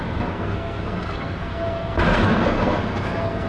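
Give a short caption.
Heavy machinery banging.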